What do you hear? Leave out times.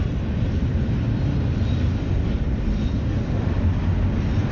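BNSF freight train rolling past: a steady, loud rumble of steel wheels on rail with faint clicking.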